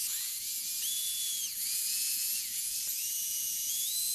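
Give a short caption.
High-speed power tool spinning a small wire brush against rusty cast-iron vice parts: a high-pitched motor whine whose pitch shifts up and down as the brush bears on the metal.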